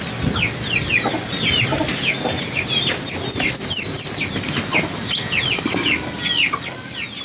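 Birds chirping faintly in the background: a steady string of short falling chirps, several a second, with a run of higher, quicker notes around the middle.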